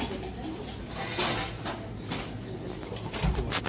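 Commercial kitchen background noise: a steady low hum with scattered light clatter, and a few sharp knocks about three and a half seconds in.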